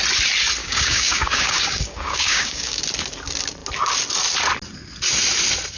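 Pond water sloshing and trickling as a bamboo basket of snails is swished and rinsed in it, in soft irregular surges. Near the end, two short sharp sounds about a second apart, louder than the water.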